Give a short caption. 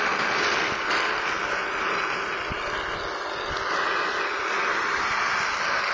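Milling machine running with an end mill taking a light cut along the edge of a metal block: a steady cutting hiss over a steady hum.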